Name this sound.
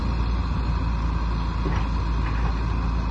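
bulldozer engine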